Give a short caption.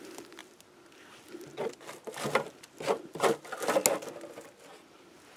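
Dry twigs and forest-floor litter crackling and rustling as they are handled and pushed aside by hand.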